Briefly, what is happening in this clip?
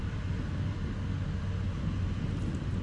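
Steady rumble of road traffic on a bridge, with a low hum, and a few light clicks and taps over it.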